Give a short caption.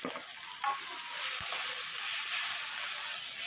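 Chopped onion, green chilli and ginger sizzling in hot oil in a kadhai, stirred with a wooden spoon.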